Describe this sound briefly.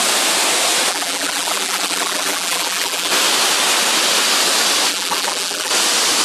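Bâlea Waterfall's water cascading down steep rock steps: a loud, steady rush of falling water.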